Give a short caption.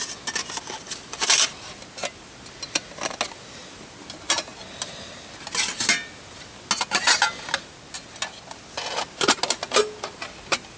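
Thin steel panels of a Savotta flat-pack wood-burning stove clicking and clinking as they are slotted together by hand: sharp, irregular metallic ticks in clusters.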